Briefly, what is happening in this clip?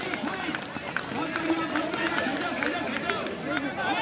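Crowd of onlookers talking and calling out over one another, many voices at once, with scattered short knocks and clicks among them.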